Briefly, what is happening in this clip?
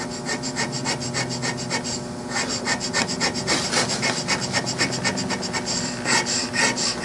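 Hand checkering tool cutting lines into a walnut gunstock.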